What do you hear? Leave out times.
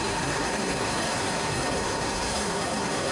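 100cc two-stroke kart engine running at a steady pitch, heard on board the kart, with a rush of wind and road noise underneath.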